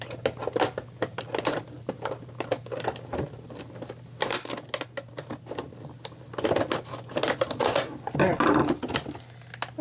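Clear plastic packaging crinkling and crackling as it is handled and pulled out of the box, in irregular bursts that are loudest about six and a half to eight and a half seconds in.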